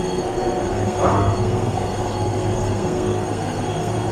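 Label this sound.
room hum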